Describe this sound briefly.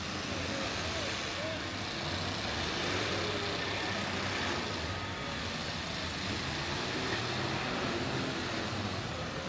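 Several demolition-derby stock cars' engines running and revving together, a loud, continuous din that rises and falls in pitch, with crowd voices mixed in.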